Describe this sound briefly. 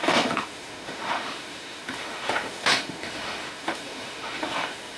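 A hand mixing flour into soft yeast dough in a large enamel bowl: an irregular crackly stirring noise with scattered sharp ticks and a few louder knocks.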